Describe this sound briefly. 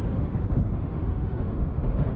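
Wind buffeting the microphone: a loud, gusting low rumble.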